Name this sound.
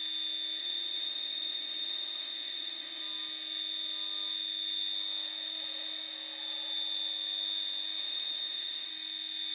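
milling machine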